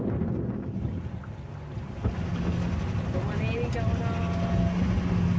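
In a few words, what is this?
wind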